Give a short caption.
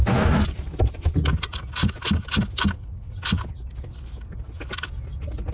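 Metal tools and parts clinking and knocking during hand work under a car at the oil pan.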